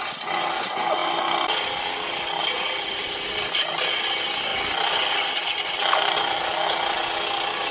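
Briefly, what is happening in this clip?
Wood lathe turning a wooden blank while a hand-held turning chisel cuts into it: a continuous hissing scrape over the steady hum of the lathe's electric motor, broken by a few brief gaps.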